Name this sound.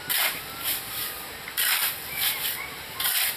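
shovel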